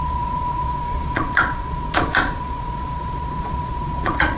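Keys pressed on a Commodore PET 2001's keyboard, three keystrokes, each heard as a quick pair of sharp clicks, over a faint steady high tone.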